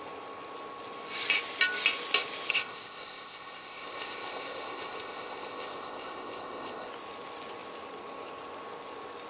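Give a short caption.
Chopped onion and green chilli sizzling in melted butter on a flat iron tawa, a steady frying hiss.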